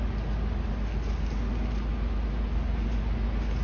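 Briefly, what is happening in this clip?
Steady low rumble and hum of the cruise ship Star Legend's engines as she moves past close by.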